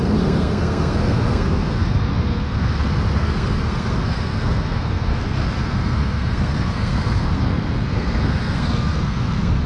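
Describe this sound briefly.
Motorcycle riding in city traffic: steady engine and road noise with heavy wind rumble on the bike-mounted microphone.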